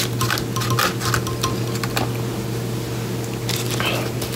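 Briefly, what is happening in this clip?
Scattered soft clicks and taps as a glass is set down on the table and a bagel sandwich is picked up off its foil-lined paper wrapper, over a faint steady hum.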